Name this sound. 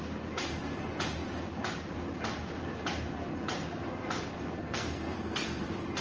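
paper bag machine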